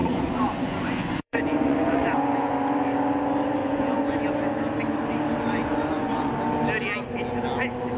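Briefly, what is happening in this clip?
Several BMW E36 3 Series race car engines running through a corner, their overlapping engine notes rising and falling as the cars lift, brake and accelerate past.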